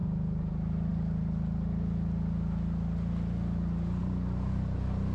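Off-road vehicle's engine running steadily under load in four-wheel drive while driving through trail water, its pitch shifting slightly about four seconds in.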